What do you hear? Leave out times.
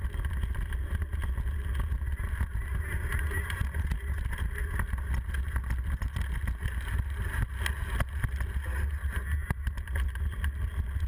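Mountain bike rolling over a dirt singletrack, heard through a handlebar-mounted camera: a steady low rumble of trail vibration and wind on the microphone, with many small knocks and rattles from the bike.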